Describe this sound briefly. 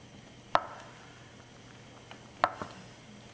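A chef's knife cuts through a rolled omelette and knocks against a wooden cutting board.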